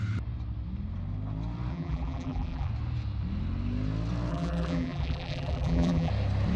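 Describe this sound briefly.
Off-road race vehicle engine revving up and down again and again as it is driven hard.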